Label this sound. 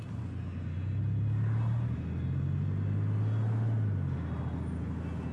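truck engine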